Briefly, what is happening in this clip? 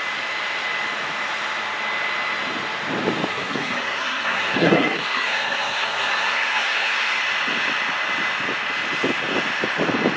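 Corn-harvesting farm machinery running steadily.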